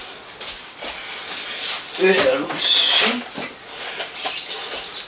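A person's voice, quiet, making a few short sounds without clear words about halfway through.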